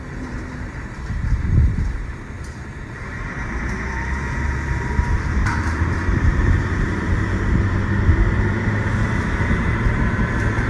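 Steady low rumble of road traffic along a flooded street, with a brief knock about two seconds in.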